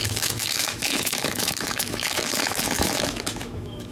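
Foil trading-card pack wrapper crinkling and tearing as it is opened by hand: a dense run of crackles that stops about three and a half seconds in.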